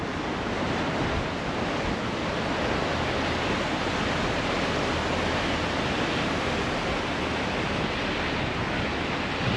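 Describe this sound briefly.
Ferry under way: a steady rush of water along the hull and wind buffeting the microphone, over a low, even engine hum.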